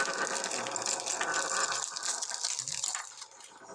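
A toy spinning top rattling and scraping on a grainy tabletop as friction slows it, with a sharp click about three seconds in, after which the sound drops away.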